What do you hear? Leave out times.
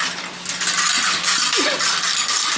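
A handheld reacher-grabber tool clicking and clanking against a metal fire extinguisher on a hard floor as it is poked and prodded: scattered sharp metallic clanks and rattles, with a faint steady hum underneath.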